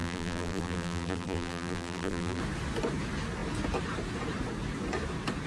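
Small screwdriver working the screws in the plastic base of a toy kitchen stove: light, irregular clicks of the metal tip against the screw heads and plastic, roughly one a second, the sharpest about three seconds in, over a steady low hum.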